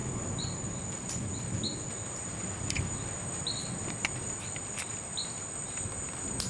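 Night insect chorus: crickets keep up a steady, high-pitched trill. Over it come short chirps from another caller, about once a second, and a few sharp clicks.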